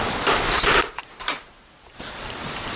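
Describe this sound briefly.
Pen scratching on paper in quick, repeated hatching strokes, over a steady hiss.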